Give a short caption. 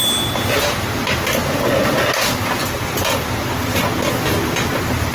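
Scattered, irregular clicks and knocks of a Brother typewriter's plastic case being handled and turned over.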